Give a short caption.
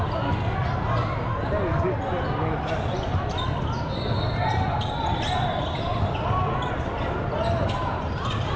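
Voices of players and spectators chattering in a large gym hall, with basketballs bouncing on the court throughout as short sharp knocks.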